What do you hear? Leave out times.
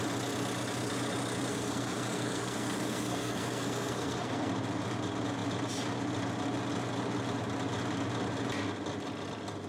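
Drill press spinning a sanding drum, with a steady motor hum.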